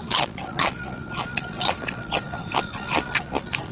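Close-up chewing of crisp raw papaya stem: irregular crunches, two or three a second, the loudest in the first second.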